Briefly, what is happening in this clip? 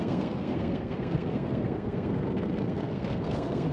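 Freight cars of a passing CSX manifest train rolling along the rails in a steady rumble, with wind buffeting the microphone.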